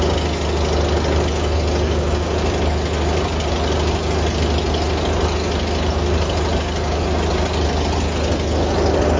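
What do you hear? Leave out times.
Light aircraft piston engine idling steadily at about 1200 rpm, heard from inside the cockpit.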